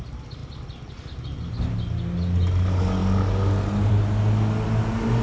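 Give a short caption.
Low wind rumble on the action camera with faint rapid ticking.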